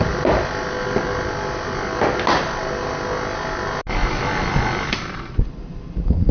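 Latches of a plastic snap-lock food container clicking open: two sharp clicks about two seconds apart over a steady electric hum. Near the end a run of low, irregular thuds begins.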